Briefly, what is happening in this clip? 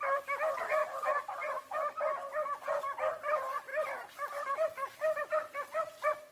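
A pack of beagles baying as they run a rabbit's scent trail, many overlapping voices calling without a break.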